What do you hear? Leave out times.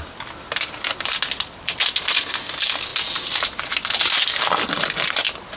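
Foil Pokémon booster pack being torn open and its wrapper crinkled.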